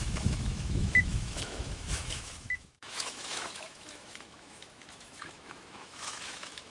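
Wind buffeting the microphone in open bush, with two short high beeps, then, after a cut, quieter water-side ambience with faint splashes and rustles as a hooked fish is drawn to the surface on a fishing line.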